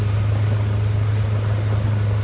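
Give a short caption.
Motorboat engine running steadily at towing speed, a constant low drone, over the rush of the churning wake and wind on the microphone, with a few brief knocks.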